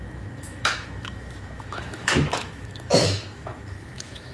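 Three or four short, sharp rustling knocks close to the microphone, spaced about a second apart, over a faint steady high whine.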